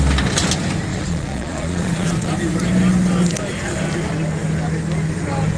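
Lifted Jeep's engine running at low revs, its tone swelling and easing, as its front tires bear down on a small car's front end. A few sharp clicks come near the start and again around the middle.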